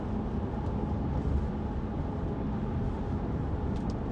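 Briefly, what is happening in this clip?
Steady low rumble of engine and road noise heard inside a car's cabin.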